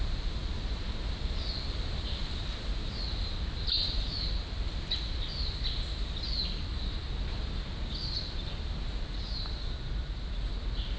東安宮, Magong City - In the temple
In the temple, Birds singing, Wind